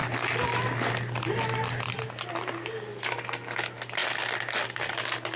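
Packaging crinkling and rustling in irregular bursts as toy cars are handled and pulled from a box, over a low steady hum.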